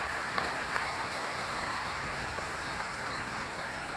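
Shallow stream flowing over stones: a steady rush of running water.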